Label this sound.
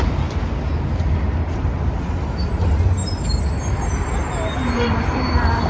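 bus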